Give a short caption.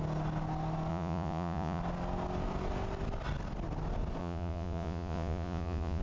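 Subaru WRX STi's turbocharged flat-four engine driven hard on a race track, its note climbing under acceleration and dropping back at upshifts and braking for corners, several times over. Steady wind and road noise sits beneath it throughout.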